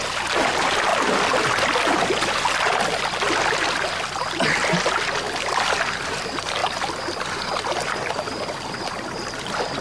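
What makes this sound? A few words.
pool water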